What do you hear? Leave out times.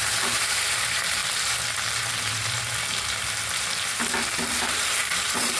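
Rice dumplings and tomato-onion masala frying in oil in a steel pan, a steady sizzle, while a spatula stirs them and now and then knocks or scrapes against the pan.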